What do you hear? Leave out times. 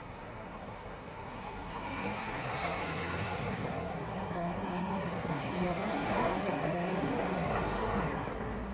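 Road traffic at an intersection.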